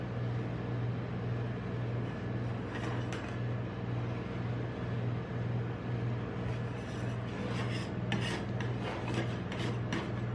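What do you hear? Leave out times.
Metal spatula scraping and rubbing across the frozen steel plate of a rolled-ice-cream cold plate, clearing off leftover ice cream.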